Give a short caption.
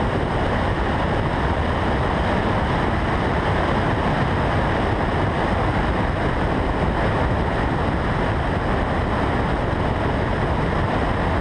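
Steady rush of wind over a roof-mounted camera's microphone on a car driving a race circuit at speed, with road and vehicle noise beneath and no distinct engine note standing out.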